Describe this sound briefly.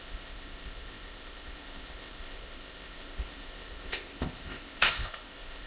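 Scattered sharp clicks and knocks of hose-clamp pliers gripping and squeezing a metal hose clamp on a dishwasher's drain-hose connector.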